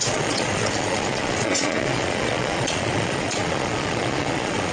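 A few sharp clicks and small taps from eating and handling mango slices at a table, over a steady background hiss. The loudest is a short smacking sound a little under two seconds in.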